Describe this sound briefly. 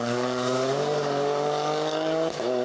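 Rally cars at full throttle. First a car accelerates hard up through the gears.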